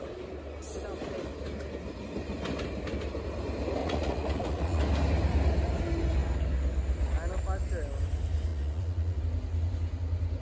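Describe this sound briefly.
A Caltrain passenger train rumbling past and away over the rails.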